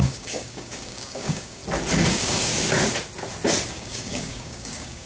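Honeybees clustered in a screened package box humming faintly and steadily, broken by a few short bumps and rustles, the loudest about two seconds in.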